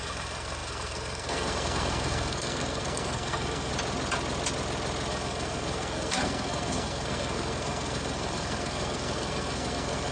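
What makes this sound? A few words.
tractor engine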